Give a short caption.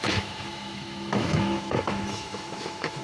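Clear plastic storage boxes of silk sarees being handled and swapped.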